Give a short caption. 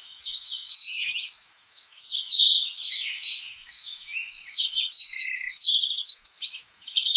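Dawn-chorus-style birdsong: many songbirds singing and chirping at once in dense, overlapping high trills and calls.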